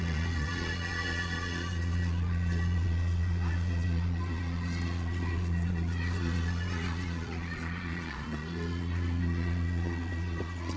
Renovated central square of Panevezys city. People, christmas tree...
Panevėžio apskritis, Lietuva, 21 November 2020